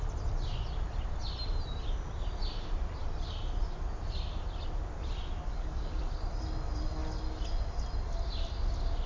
Borschemich, Erkelenz - church bells
church bells at 3pm in Borschemich, a nice village in the west of germany, over 1100 years old. as many others in this area, this village will be destructed soon, eaten by the growing Garzweiler brown coal mining in the east. it's almost abandoned, only a few people left.